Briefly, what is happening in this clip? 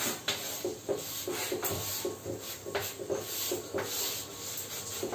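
Chalk drawing on a blackboard: quick, irregular scraping and tapping strokes as lines are sketched.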